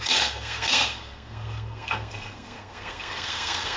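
Two sharp plastic-and-metal clacks about half a second apart from a telescoping tension shower curtain rod being handled and twisted, its twist-lock not tightening. Then a few faint clicks and rubbing.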